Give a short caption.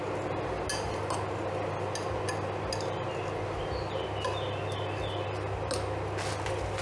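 A metal utensil stirring a dry, crumbly nut-and-seed mixture in a glass bowl, with scattered light clinks and scrapes against the glass over a steady low hum.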